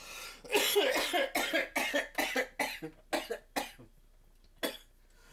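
A man in a fit of coughing and laughing: a few coughs, then a quick string of short laughing, coughing bursts about three a second that trail off, with one last cough near the end.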